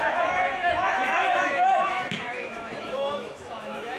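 Several voices shouting and calling out over one another on a football field, fading after about two seconds, with one sharp thud a little over two seconds in.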